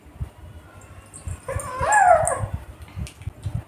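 A young infant gives one short whimpering cry about two seconds in, rising and then falling in pitch, over soft low bumps from the baby being handled.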